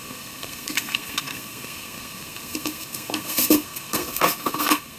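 Plastic parts of a Kobo Glo e-reader being handled on a table: a series of light clicks and taps, a few at first, then a quicker cluster of knocks near the end.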